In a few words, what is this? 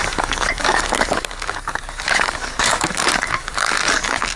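vegetation rustling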